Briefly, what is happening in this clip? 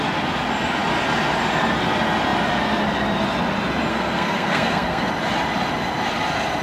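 AnsaldoBreda Sirio tram running into a station and braking to a stop.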